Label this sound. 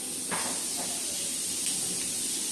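hiss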